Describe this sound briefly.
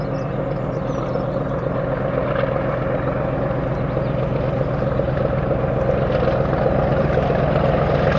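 Two English Electric Class 50 diesel locomotives, with 16-cylinder engines, haul a passenger train up and past at speed.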